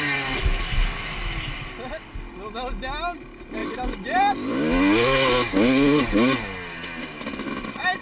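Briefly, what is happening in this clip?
Dirt bike engine revving up and falling back again and again as the rider works the throttle and shifts while riding the track, with wind rush on a helmet-mounted camera.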